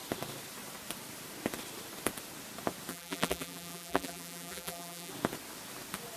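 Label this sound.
cat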